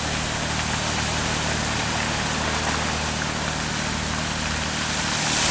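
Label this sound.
ocean waves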